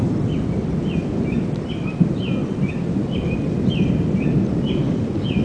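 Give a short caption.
Steady low rumble of a thunderstorm.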